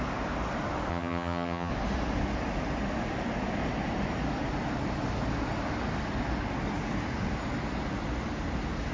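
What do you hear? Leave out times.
City street traffic: steady road noise of passing cars.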